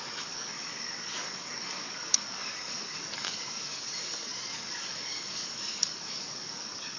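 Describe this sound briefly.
Steady high-pitched insect drone from a chorus of insects in the woods, with scattered sharp clicks and dry-leaf crackles now and then as the macaques shift on the leaf litter.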